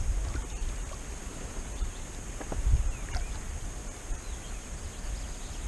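Lake ambience around a float tube: a low rumble of wind on the microphone and water moving against the tube, with a few faint ticks and one faint bird chirp about three seconds in.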